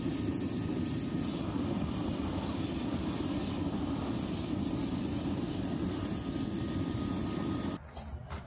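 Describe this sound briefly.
Smelting furnace firing a crucible of copper matte and flux.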